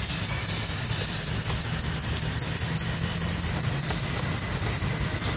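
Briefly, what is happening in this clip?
Insect chirping in a steady, high, rapidly pulsing trill that never lets up, over a low background rumble.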